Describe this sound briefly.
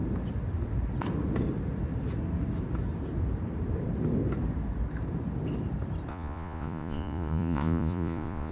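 Tennis balls fed by a ball machine struck with a racket.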